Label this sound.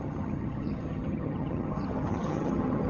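engine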